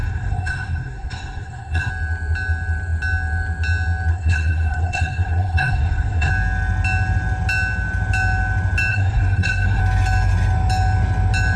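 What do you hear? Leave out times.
Diesel freight locomotives rumbling as they approach slowly, their engine sound building as they near.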